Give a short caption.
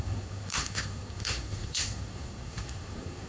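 Small plastic mini building bricks clicking as they are picked from a pile and pressed together.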